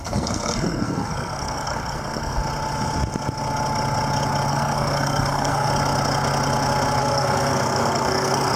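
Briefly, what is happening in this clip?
Heavy-truck diesel engine idling steadily, with a thin steady whine above the engine's low drone.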